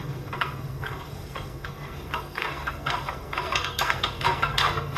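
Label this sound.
drill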